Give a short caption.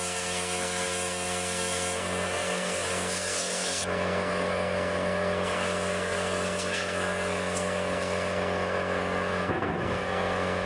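Compressed air hissing from a blow gun as it blasts dust and sand out of a steel brake drum, over a steady machine hum.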